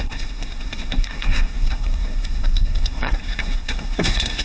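Scattered light clicks and knocks of fish and gear being handled in a cooler on a small fishing boat, with one sharper knock about three seconds in and a cluster near the end, over a low steady rumble.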